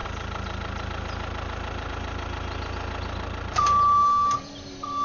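Tractor engine idling with a steady low rumble; a little under four seconds in the engine drops away and a reversing beeper starts, sounding long, high, steady beeps about a second apart as the tractor backs up to the trolley.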